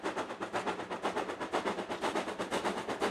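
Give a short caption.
Steam locomotive 9351 approaching and passing with a train of coaches, working steam.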